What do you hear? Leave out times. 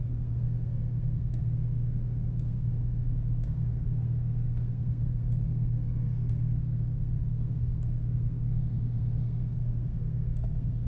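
Steady low electrical-sounding hum from the recording background.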